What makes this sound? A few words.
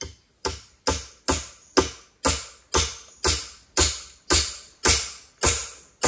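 hand tool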